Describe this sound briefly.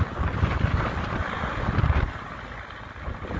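Mil Mi-8 helicopter taking off and climbing away: the twin turboshaft engines whine with a steady high tone over loud rotor noise.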